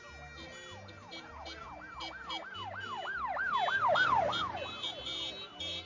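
A siren yelping, its pitch sweeping up and down about three times a second. It grows louder to a peak about four seconds in, then fades.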